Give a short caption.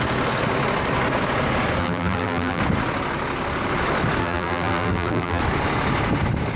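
Heavy diesel truck engine idling steadily, with wind buffeting the microphone.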